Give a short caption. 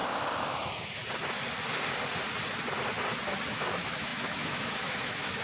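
Water of a small, partly frozen cascade rushing and splashing over rocks, a steady noise heard close up.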